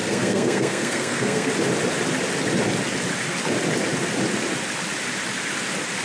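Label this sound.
thunder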